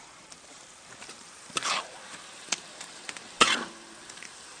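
Red curry paste sizzling in a hot metal wok, with a metal spatula scraping and clanking against the pan three times; the loudest clank, about three and a half seconds in, rings briefly.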